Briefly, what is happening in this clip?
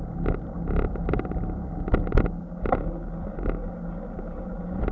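Bicycle ride heard through a camera mounted on the bike.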